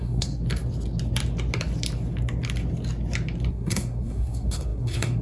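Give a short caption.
Small plastic pots being handled on a tabletop.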